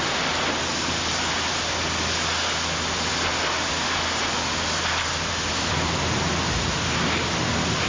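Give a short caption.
A steady low hum with a few light clicks.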